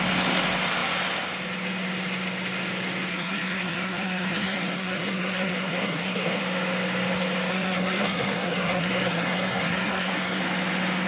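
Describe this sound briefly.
Model railway locomotive running on the layout, with a steady diesel-engine drone from its DCC sound decoder.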